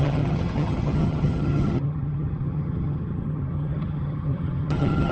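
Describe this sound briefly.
Train running on the rails.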